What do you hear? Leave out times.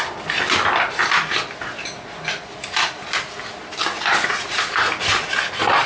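A sheet of paper being folded and creased by hand: irregular rustles and crinkles as the paper is turned and pressed flat, with fingers sliding along the folds.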